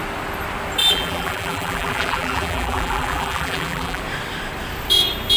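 Three short car-horn beeps, one about a second in and two quick ones near the end, over a low traffic rumble and a steady hum.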